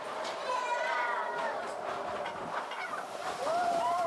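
Riders on a Matterhorn Bobsleds car screaming and whooping in long, wavering yells, over the rattling of the bobsled running on its steel track.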